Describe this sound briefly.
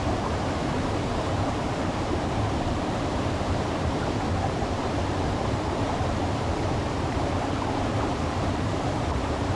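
Waterfall: water falling and splashing in a steady, unbroken rush, heaviest in the low and middle range.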